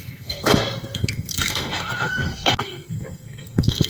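A metal spoon working in a glass dish of watery curry: soft scattered clicks, then two quick sharp knocks just before the end.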